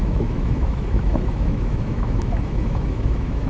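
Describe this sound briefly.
Underwater rumble ambience: a steady, deep, even rumble with faint scattered small ticks above it.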